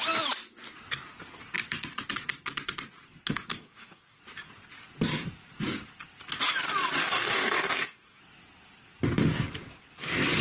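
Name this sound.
cordless drill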